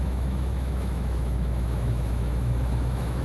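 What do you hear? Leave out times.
A car driving through deep floodwater, with water rushing and splashing against its side and the engine humming low and steady underneath.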